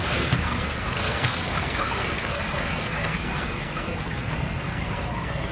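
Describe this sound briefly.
Pool water splashing and lapping as a child swims along the edge of the pool, a steady wash of water sound.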